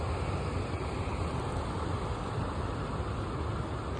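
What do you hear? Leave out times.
Steady rumbling outdoor background noise, heaviest in the low end and easing slightly over the stretch, with no distinct events.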